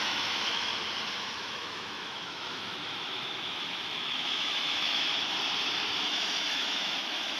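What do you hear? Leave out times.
Jaw crusher and its stone-crushing plant running: a steady, loud mechanical noise of machinery and rock being crushed, with no separate knocks standing out.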